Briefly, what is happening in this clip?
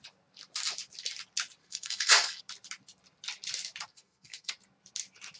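Irregular light clicks and rustles of hands handling small things at a desk.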